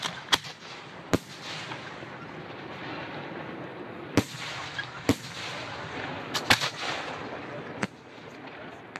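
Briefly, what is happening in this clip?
Aerial firework shells bursting with sharp bangs that come in quick volleys of several reports at a time, over a steady noisy haze between the volleys.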